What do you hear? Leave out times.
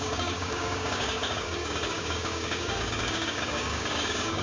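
Small engine of a mini pocket bike running steadily at idle.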